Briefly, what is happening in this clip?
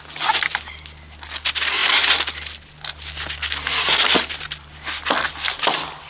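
Black plastic water pipe being handled and dragged over a gravel driveway.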